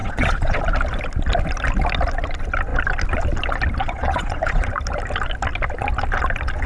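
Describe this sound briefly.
Shallow stream water rushing and bubbling over a rocky bed, a steady crackling trickle with a low rumble underneath.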